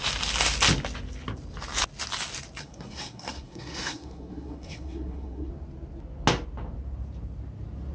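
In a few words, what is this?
packaging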